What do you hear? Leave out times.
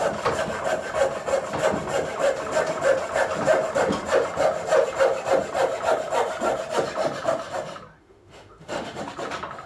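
Coping saw cutting out the waste from the slot of a corner bridle joint in timber, with steady back-and-forth strokes.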